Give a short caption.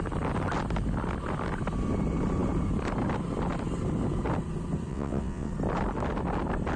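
Wind rushing and buffeting over the microphone of a moving motorcycle, with the bike's engine and road noise running beneath it.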